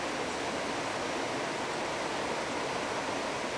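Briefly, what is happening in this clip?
River rapids rushing over rocks, a steady, unbroken wash of water noise.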